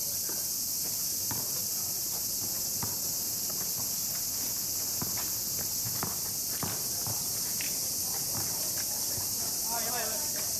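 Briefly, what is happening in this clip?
Loud, steady, high-pitched insect chorus from the trees. Scattered faint knocks of a basketball bouncing on asphalt and distant players' voices run under it.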